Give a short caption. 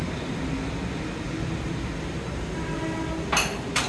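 Steady low rumble of gym background noise.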